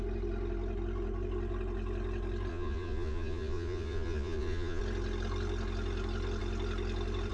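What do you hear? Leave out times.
MerCruiser stern-drive boat engine idling steadily on flushing muffs, warming up toward its 160–175 °F operating temperature so the thermostat opens.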